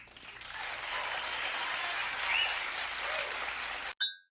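Talk-show studio audience applauding. The applause swells over the first second, holds steady, then cuts off abruptly about four seconds in.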